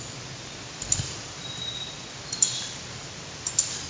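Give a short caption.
Computer mouse button clicks.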